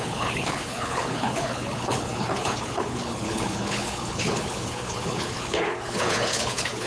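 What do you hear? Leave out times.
An electric meat grinder's motor hums steadily while stainless steel basins and utensils clink and knock many times over it.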